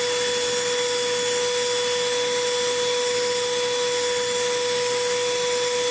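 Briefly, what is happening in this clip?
Schulz electric paint spray gun running continuously while spraying matte black vinyl paint, set to its minimum flow. It makes a steady, high, even whine over a hiss of air and atomised paint.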